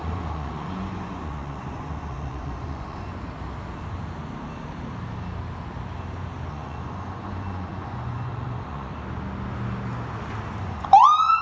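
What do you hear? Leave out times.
Low street-traffic rumble.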